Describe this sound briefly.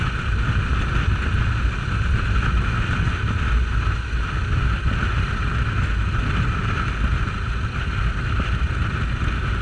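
A motorcycle riding at road speed, heard from a camera mounted on the bike: heavy wind rumble on the microphone over the engine's steady drone and a steady high whine.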